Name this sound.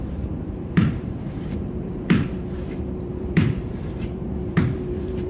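taps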